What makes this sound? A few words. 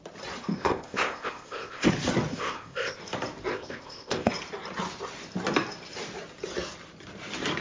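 dog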